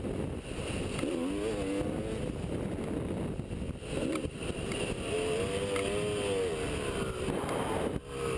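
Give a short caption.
Two-stroke Honda motocross bike's engine revving up and down under a rider's throttle, its pitch climbing and falling again and again as it accelerates, shifts and backs off. Heavy wind buffeting on a helmet-mounted microphone lies underneath.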